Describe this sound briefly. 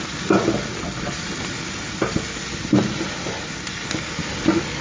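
Sausages sizzling steadily on a barbecue grill grate, with sharp metal clicks now and then as tongs grip and turn them against the grate.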